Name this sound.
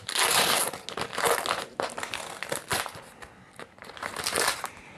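pack wrapper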